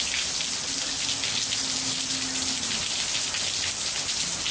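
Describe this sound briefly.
Steady rain falling on roof tiles: a dense, even patter of many drops.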